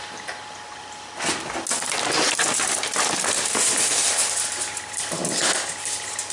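Coton de Tulear dogs' claws scrabbling and clicking on a tiled floor as they run and play, a dense flurry of clicks and scuffles starting about one and a half seconds in, with a last burst near the end.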